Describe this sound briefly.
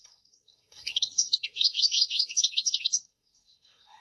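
European goldfinch singing.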